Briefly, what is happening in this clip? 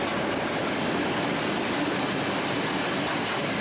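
Two ČKD diesel locomotives, a class 742 and a class 771 working in multiple, under power as they pull a heavy train of fuel-oil tank wagons away, with a steady engine tone.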